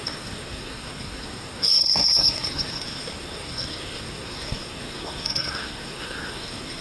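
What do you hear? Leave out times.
Fishing reel being wound in, in short spells of high whirring and ticking.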